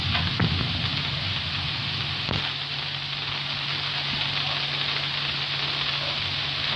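Steady hiss of outdoor night ambience, with a sharp click about half a second in and a louder one about two and a half seconds in. A steady low hum sets in with the second click.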